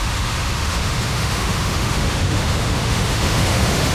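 Falcon 9 rocket's nine Merlin 1D engines at full thrust seconds after liftoff, climbing off the pad: a steady, loud, deep roar.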